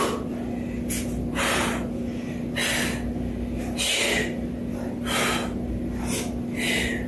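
A woman breathing hard while doing push-ups: short, sharp breaths through nose and mouth, roughly one a second, the loudest about halfway through.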